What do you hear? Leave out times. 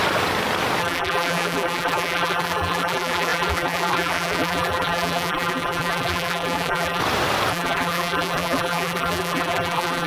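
Steady rush of wind on the microphone over open river water.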